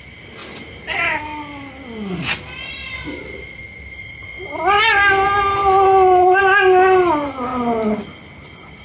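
Domestic cat yowling while a dog mouths it in a play-fight: a short yowl falling in pitch, then a longer, louder yowl that holds steady and drops off at the end.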